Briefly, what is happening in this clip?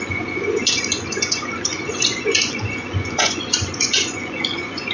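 Egg-battered pieces of jenang frying in oil in a wok: a soft sizzle with scattered crackling pops of spitting oil over a low steady hum.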